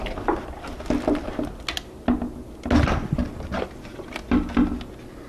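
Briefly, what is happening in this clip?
Irregular plastic clicks, creaks and knocks as the shell of a DJI Phantom 3 Standard remote controller is worked apart by hand.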